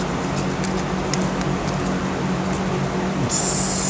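Steady low room hum with a constant drone, with faint crinkles of capacitor aluminium foil and paper strips being handled, and a brief rustle near the end.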